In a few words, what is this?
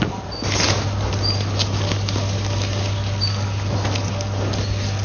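bird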